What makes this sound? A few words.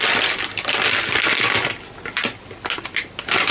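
plastic bag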